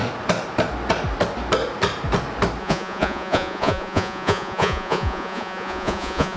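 Cake batter being beaten by hand in a bowl: steady knocks of the spoon against the bowl, about three a second.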